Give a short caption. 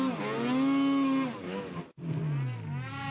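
Arctic Cat mountain snowmobile engine revving up and down as the throttle is worked on and off while riding.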